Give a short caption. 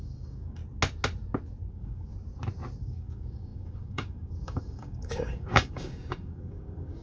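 Scattered clicks and knocks of a Lexan window pane and its metal frame being handled and pushed into place.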